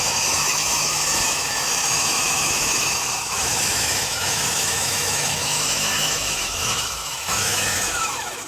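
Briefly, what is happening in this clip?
Handheld power tool cutting wood, trimming excess timber from a wooden fishing boat's hull along a marked line.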